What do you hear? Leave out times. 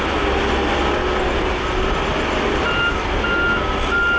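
Bulldozer diesel engine running steadily.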